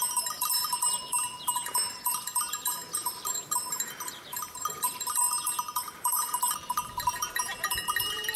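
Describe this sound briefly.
Bells on a grazing flock of sheep, clanking and ringing, each struck irregularly and overlapping the others.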